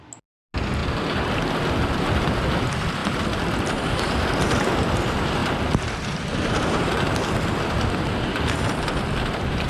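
Steady rain falling, starting about half a second in after a brief silence, with scattered sharp taps of drops and one louder tap about five and a half seconds in.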